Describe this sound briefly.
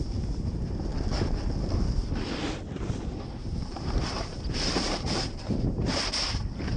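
Wind buffeting the camera microphone during a downhill run in snow.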